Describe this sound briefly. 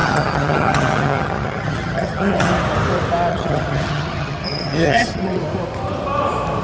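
A basketball bouncing on a hardwood gym floor, a few separate bounces ringing in a large echoing hall, under background voices.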